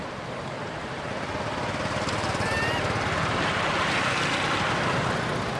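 Steady outdoor noise haze that swells about three and a half seconds in, with a click at the start and two short high chirps about two and a half seconds in.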